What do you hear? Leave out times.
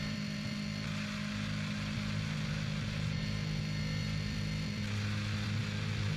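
Dark ambient noise soundscape: low steady droning hum under a dense hiss.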